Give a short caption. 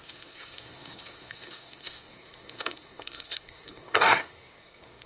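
Hands handling fly-tying materials at the vise.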